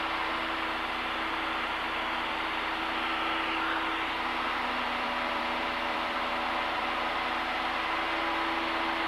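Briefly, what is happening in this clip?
Cessna 172's piston engine and propeller running steadily at climb power, a constant drone heard inside the cabin.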